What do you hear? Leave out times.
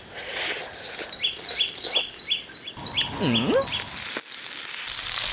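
Salmon fins and frogs sizzling in oil on a hot grilling stone over charcoal.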